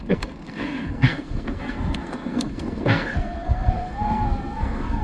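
Mountain bike rolling along a dirt trail: tyre and wind noise with a few sharp rattles, and from about three seconds in a thin, wavering whine.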